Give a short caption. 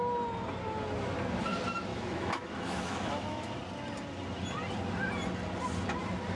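Steady mechanical hum and rumble of a fairground ride's machinery, over a background of crowd babble.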